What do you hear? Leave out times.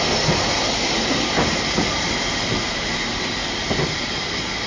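Southern Railway S15 class 4-6-0 steam locomotive No. 847 moving slowly past, with a steady steam hiss and scattered clanks and knocks from its wheels and motion that fade as it draws away.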